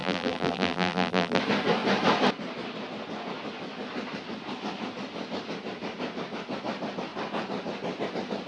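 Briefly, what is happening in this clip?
Steam locomotive running with a passenger train, its exhaust chuffing in a rapid steady beat that grows louder as it approaches.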